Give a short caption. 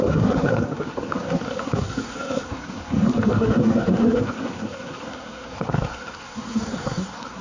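Underwater diver breathing through a demand regulator.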